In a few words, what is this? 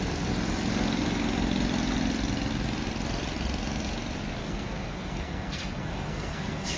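traffic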